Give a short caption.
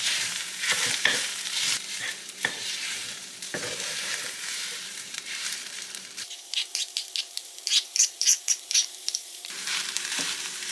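Squid and kelp fried rice sizzling in a nonstick pan while it is stirred and scraped with a wooden spatula.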